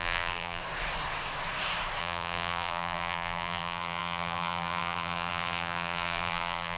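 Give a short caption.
Airliner engines running close by.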